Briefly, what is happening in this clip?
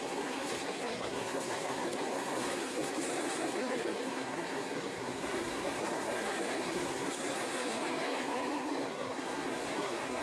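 Freight train of tank cars and flatcars rolling past, a steady, unbroken rumble of steel wheels on the rails.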